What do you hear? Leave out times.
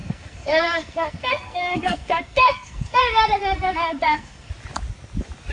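A child's voice imitating an angry bird.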